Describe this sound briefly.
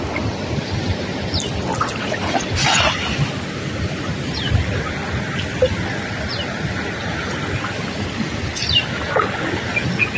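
Shallow river water splashing and trickling around wading legs and a dripping cast net, with short bird chirps scattered throughout.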